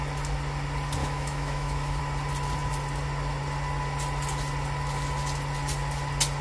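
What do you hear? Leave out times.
Small electric motor of a bubble machine humming steadily, with a few scattered sharp clicks and taps.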